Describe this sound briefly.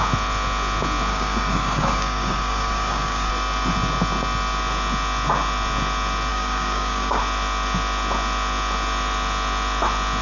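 Steady electrical mains hum, with a few faint clicks scattered through it.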